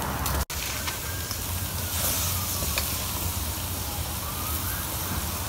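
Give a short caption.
Chicken thighs and fish fillets sizzling on an open gas grill, a steady hiss.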